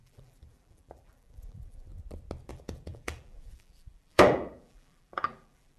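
Kömbe dough being pressed into a wooden cookie mold and the mold knocked down on the work surface. A run of light taps and clicks is followed by one loud wooden thunk about four seconds in and a smaller knock a second later.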